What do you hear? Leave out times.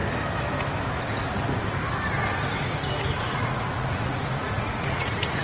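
Forest ambience: a steady, high-pitched insect drone.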